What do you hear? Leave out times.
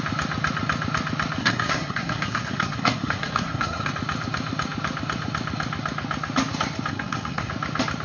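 Two-wheel hand tractor's engine running steadily under load while tilling a flooded rice paddy, with a fast, even chug and a few brief knocks along the way.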